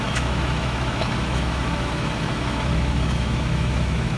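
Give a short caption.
Diesel engines of a farm tractor and a backhoe loader running steadily at idle, with a low pulsing rumble. Several short, sharp clicks sound over it, about seven in all.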